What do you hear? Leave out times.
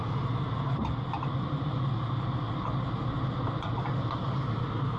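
A vehicle engine idling steadily.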